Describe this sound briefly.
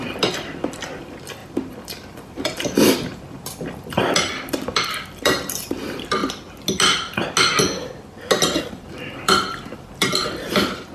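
Metal spoon and fork clinking and scraping against a plate of rice and soup in short, irregular strokes, with close-up chewing between them.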